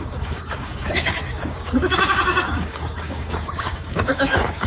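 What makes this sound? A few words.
goat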